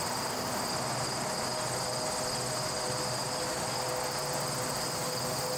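Steady high-pitched trilling of late-summer insects, unbroken and even.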